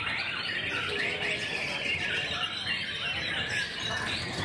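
White-rumped shamas (murai batu) singing at a songbird contest, a dense, unbroken chorus of many overlapping whistled phrases.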